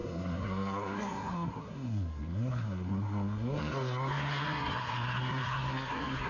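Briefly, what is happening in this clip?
Toyota Cressida's turbocharged 3S-GTE four-cylinder engine revving up and dropping back again and again as the car drifts.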